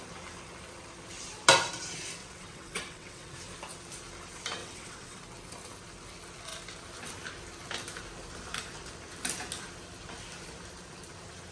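Wooden spatula knocking and scraping against a wok as dry instant noodle cakes and chopped vegetables are stirred over a faint steady sizzle. One sharp knock about two seconds in is the loudest, with lighter knocks scattered after it.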